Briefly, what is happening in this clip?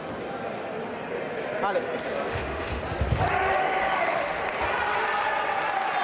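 Sabre fencers' fast footwork on the piste during an attack.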